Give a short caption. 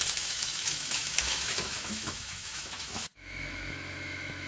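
Kitchen sounds in quick cuts.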